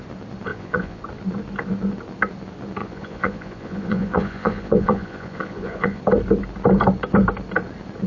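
Water lapping against a plastic sit-on-top kayak hull, with faint irregular small slaps and knocks that get busier about halfway through. A low whir comes and goes in short stretches as a baitcasting reel is cranked with the rod bent under load.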